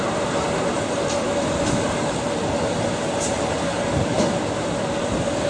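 Steady drone of a Rhine passenger boat's engine heard on deck: a constant hum over a low rumble, with a brief louder knock about four seconds in.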